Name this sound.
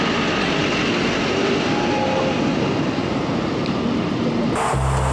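vehicle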